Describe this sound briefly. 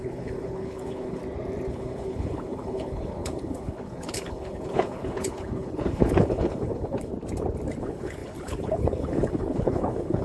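Water rushing and splashing along the hull of a Windrider 17 trimaran under way, with wind buffeting the microphone.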